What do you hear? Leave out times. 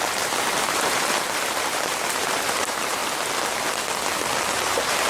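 Heavy thunderstorm rain falling steadily, with many individual drops ticking close by.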